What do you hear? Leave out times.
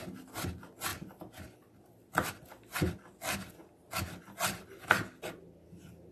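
A sharp green-bladed kitchen knife chopping carrots into small dice on a cutting board: quick, uneven runs of sharp knocks with short pauses between them.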